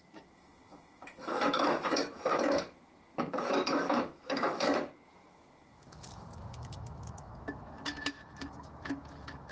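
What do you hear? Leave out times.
Steel parts of a furnace lid-lift linkage being fitted and worked by hand: a pushrod sliding and rubbing in a steel tube, with clicks, knocks and scrapes.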